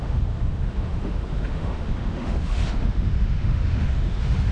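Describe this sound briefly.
Wind buffeting the microphone with a heavy low rumble, over the rush of sea water along the hull of a sailing yacht moving fast under sail.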